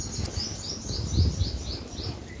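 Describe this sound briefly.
Small birds chirping in quick runs of short notes, over a continuous low rough rumble typical of a kitten purring while being stroked.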